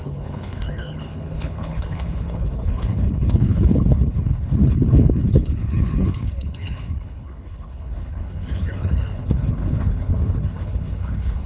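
Small birds chirping, with a quick run of high, evenly spaced notes about halfway through. Underneath is a low outdoor rumble that swells in the middle.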